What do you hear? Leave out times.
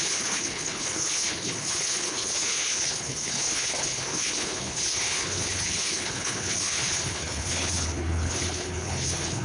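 Broom scrubbing a wet tiled floor in repeated swishing strokes, with water sloshing.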